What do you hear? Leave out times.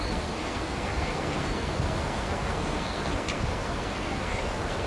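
Outdoor background ambience: a steady, even hiss with a few faint, short bird chirps scattered through it.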